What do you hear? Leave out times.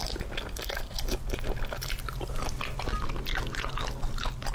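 Close-up chewing and biting of raw drunken shrimp, with many small crunching clicks of shell and wet mouth sounds. A steady low hum runs underneath.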